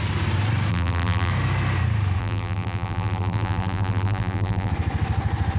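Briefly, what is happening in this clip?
Bajaj three-wheeler's engine running steadily while driving, heard from the driver's seat.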